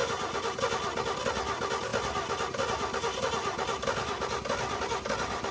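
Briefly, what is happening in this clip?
1952 Chevy dump truck's straight-six engine cranking over on the starter without catching after sitting about 43 years.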